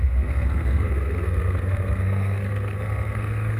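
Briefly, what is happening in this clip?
Austin Seven racing car's small four-cylinder engine running hard under load, heard close from on board with a steady rush of wind and road noise.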